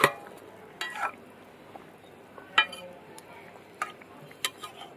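Metal spatula and steel plate clinking and scraping against a steel cooking pot as fried hilsa pieces and green chillies are slid into a simmering curry and stirred. There are a few sharp clinks, the loudest about three seconds in, over faint bubbling.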